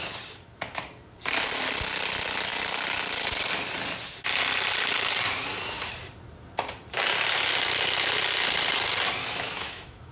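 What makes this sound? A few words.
impact wrench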